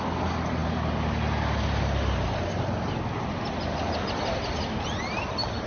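Road traffic: a vehicle passing close by, its low engine and tyre rumble swelling about one and a half seconds in and then fading, over steady road noise. A few faint high chirps sound near the end.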